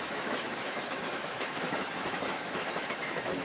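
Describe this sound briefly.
Amfleet passenger cars rolling past on departure, their wheels clattering over rail joints and switches in a steady clickety-clack.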